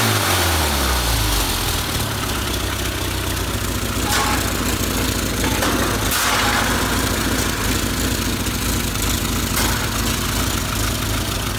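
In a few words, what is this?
car engine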